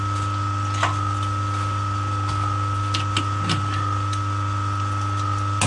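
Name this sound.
lathe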